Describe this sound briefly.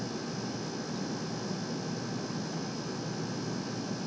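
Steady hiss with a faint electrical hum and no distinct events: background room tone and recording noise.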